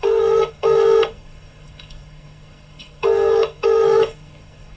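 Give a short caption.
British-style double-ring ringback tone on a smartphone on speakerphone.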